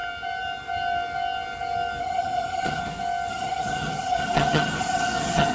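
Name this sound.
crossing bell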